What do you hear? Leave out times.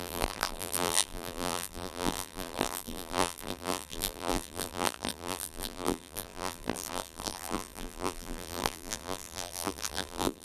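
Close-miked biting and chewing of compacted shaved ice: a dense, continuous crunching of ice grains breaking between the teeth.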